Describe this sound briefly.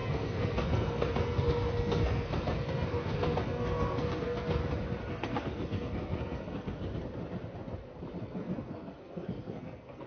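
JR 213 series electric train passing close by: wheels clacking over the rail joints, with a whine that rises steadily in pitch.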